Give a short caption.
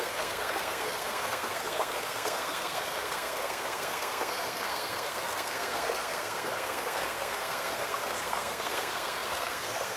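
River water running: a steady, even rush of a stream flowing over stones.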